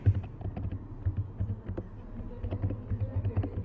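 Typing on a computer keyboard: a quick run of irregular key clicks with dull thumps under them.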